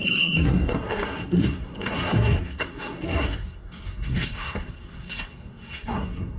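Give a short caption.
A series of dull thumps and knocks as the jacked-up rear wheel and tyre are handled in the wheel arch.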